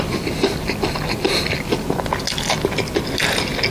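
Close-up chewing of crispy fried chicken: irregular sharp crunches of the breading and wet mouth clicks.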